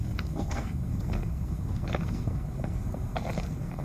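Footsteps crunching on the gravel ballast of a railway track, irregular steps about every half second, over a steady low rumble.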